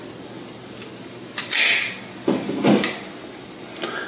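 Hand pruning shears snipping through a woody fig cutting, one sharp snap a little under two seconds in, followed by two softer knocks.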